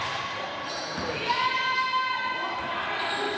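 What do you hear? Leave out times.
Live basketball game sound in a large gym: the ball bouncing on the court and short high-pitched sneaker squeaks, with players and coaches calling out, all echoing in the hall.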